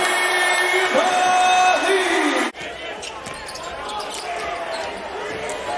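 Arena crowd cheering and shouting after a made basket, cut off suddenly about two and a half seconds in. It gives way to quieter gym sound with a basketball being dribbled.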